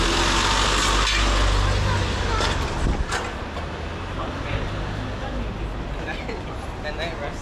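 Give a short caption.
Street traffic with a delivery truck's engine running close by.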